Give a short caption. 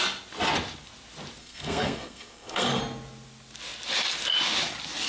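Irregular knocks, clanks and scrapes of hand work on steel under a vehicle frame, with a floor jack and steel brackets being moved and set in place.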